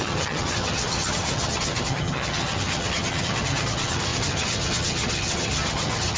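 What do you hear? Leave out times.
Hand wiping and rubbing over the plastic engine cover and trim of the engine bay, a continuous low scrubbing as a ceramic detailer is worked onto the parts.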